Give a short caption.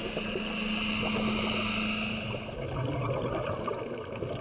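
Scuba diver breathing through a regulator underwater.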